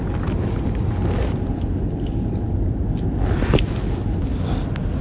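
Steady low outdoor rumble, with one sharp click about three and a half seconds in as fishing tackle is handled.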